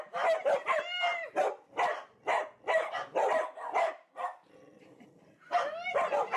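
Two dogs barking rapidly, two to three barks a second, with a drawn-out howling yelp about a second in. The barking drops off for about a second near the end, then starts again with another howl-like yelp and quick barks.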